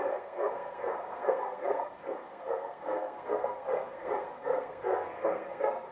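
Steam locomotive chuffing: a steady, even rhythm of exhaust beats, about two and a half a second.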